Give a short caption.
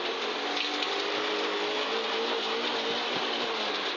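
Audi Quattro Group B's turbocharged five-cylinder engine heard from inside the cabin at stage pace, its revs rising and falling again and again through the gears, over a steady rush of tyre and road noise.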